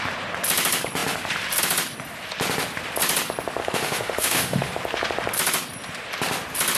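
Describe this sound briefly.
German MG42 machine gun firing repeated short bursts, over a steady background of further gunfire.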